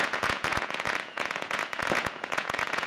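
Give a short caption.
Many firecrackers popping at once in a dense, unbroken crackle.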